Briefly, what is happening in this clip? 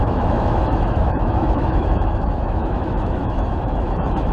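Freight train of flatcars loaded with containers rolling past close by.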